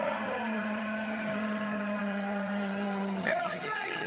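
An amplified voice over a festival PA holds one long note for about three seconds, then breaks into gliding, shouted sounds near the end.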